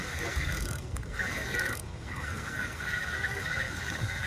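Spinning reel being cranked to bring in a hooked fish, its gears giving a fast, even whirring clatter that pauses briefly about a second in and again around two seconds in, with wind buffeting the microphone.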